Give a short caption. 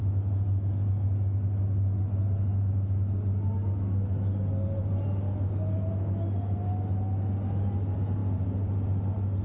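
PET/CT scanner running a CT scan, a steady low mechanical hum.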